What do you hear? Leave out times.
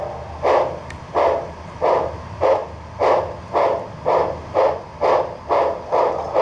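Model steam locomotive's sound decoder playing exhaust chuffs through its small speaker.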